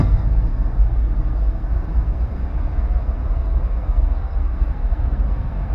all the mornings of the ... - jan 28 2013 mon
Maribor, Slovenia, 28 January 2013